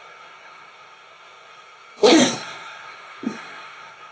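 Electric hair clippers running steadily with a low hum as they are held against the scalp. About two seconds in, one short loud burst of a person's voice, like a cough, stands out above the hum.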